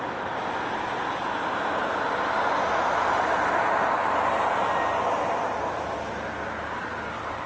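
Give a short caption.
Caterpillar 325D hydraulic excavator's diesel engine running under load as the boom and bucket dig, its note rising and falling a couple of times with the working movements.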